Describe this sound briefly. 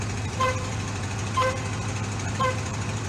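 Steady low drone of a 1991 Chevy C-1500 pickup heard from inside the cab at about 45–50 mph: engine and road noise.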